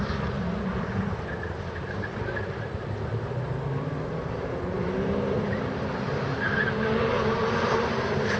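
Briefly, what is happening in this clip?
Porsche Cayman's flat-six engine revving up and falling back over and over as the car accelerates and brakes through a cone course.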